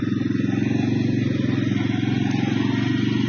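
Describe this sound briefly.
CFMoto CForce 600 ATV's single-cylinder engine pulling hard under throttle while riding.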